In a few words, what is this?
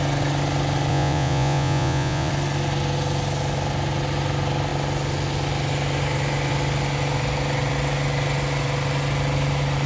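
tractor engine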